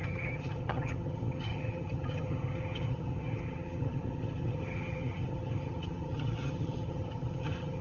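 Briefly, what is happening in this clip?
Steady low hum of a kitchen appliance, with a few faint clicks and light clinks of pans and utensils.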